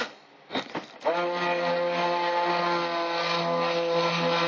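Stick blender motor mixing cold process soap batter in a plastic bucket. A short pulse winds down at the very start, another brief pulse comes just before a second in, and then the blender is switched on and runs steadily.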